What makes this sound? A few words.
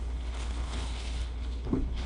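plastic bag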